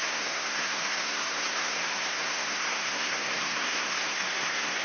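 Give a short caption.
A small cascade of water splashing down a rocky mountain stream bed, a steady rushing hiss.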